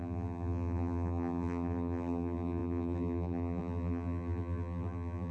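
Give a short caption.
Touring motorcycle engine heard from the rider's seat, its pitch climbing and falling in long swells as the bike speeds up and eases off through the curves.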